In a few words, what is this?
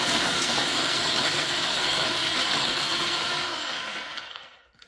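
food chopper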